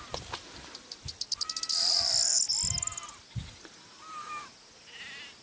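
Small birds singing in open farmland, with sheep bleating at intervals. The loudest sound is a high, rapid trill of quick notes that speeds up about two seconds in.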